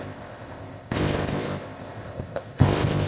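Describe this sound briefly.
Daytime fireworks display.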